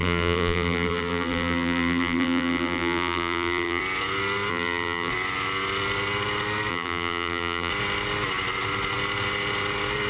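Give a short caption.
Onboard sound of a Honda CBR1000RR's inline-four engine running hard at racing speed, its pitch falling and climbing as the rider brakes and accelerates through corners.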